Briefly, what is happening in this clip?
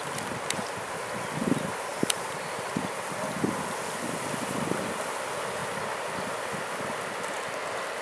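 Steady outdoor hiss of flowing river water and light breeze.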